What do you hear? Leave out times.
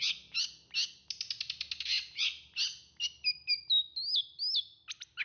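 Long-tailed shrike singing.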